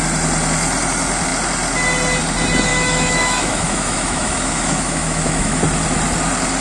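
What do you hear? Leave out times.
Diesel engine of an Escorts Digmax 2 backhoe loader running steadily while the backhoe arm digs.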